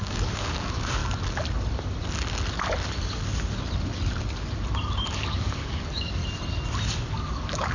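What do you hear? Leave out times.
Water splashing and sloshing as a packed school of fish thrashes at the surface competing for scattered food, with many small irregular splashes.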